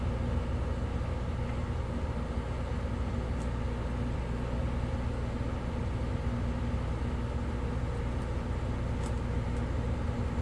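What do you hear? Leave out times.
Steady low machinery drone with a constant hum and several held tones, typical of a ship's engine running.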